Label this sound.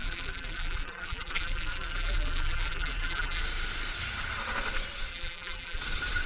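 go-kart engine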